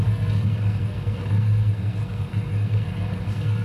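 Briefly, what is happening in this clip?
Continuous low rumble of motorway traffic crossing a high road bridge, swelling and easing a little as vehicles pass.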